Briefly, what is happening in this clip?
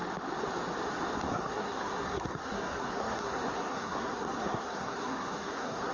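Rushing water of a mountain stream and waterfall: a steady, loud hiss.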